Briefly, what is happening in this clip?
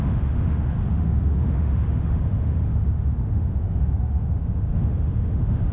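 Tractor engine idling steadily close by, a low, even rumble.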